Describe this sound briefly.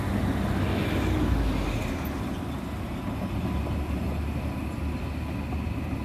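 Passenger train hauled by a WAP-7 electric locomotive pulling out and rolling past, a steady low rumble of wheels on the rails, with a few sharp clicks late on.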